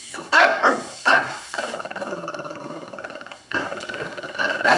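Small dog barking, with two sharp barks early on, a drawn-out growl, then another round of barks near the end.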